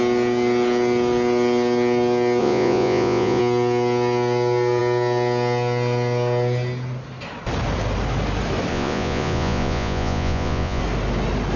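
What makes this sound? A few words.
ship launch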